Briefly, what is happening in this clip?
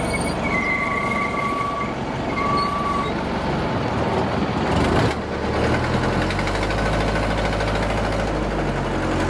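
A boat's engine running steadily under way, with wind and water noise.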